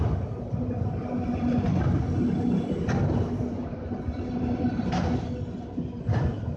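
Autorack cars of a freight train rolling past close by: a steady rumble of steel wheels on rail, with a few sharp clanks.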